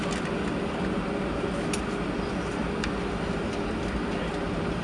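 Airbus A320 cabin noise during taxi: the jet engines' steady hum and rush of air at low power, with a few faint steady tones. A couple of light clicks come about two and three seconds in.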